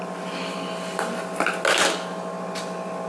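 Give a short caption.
Small plastic jars of acrylic nail powder clicking and knocking as they are handled and set down on a table, several sharp clicks at uneven gaps. Under them runs a steady electrical hum.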